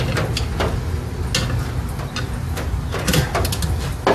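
Ratchet wrench on a long socket extension giving a handful of sharp, irregular clicks and clinks as it works a stuck master cylinder mounting nut, over a low background rumble.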